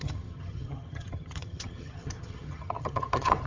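Topps Chrome trading cards being handled and flipped through in the hand: a series of short clicks, several in quick succession near the end.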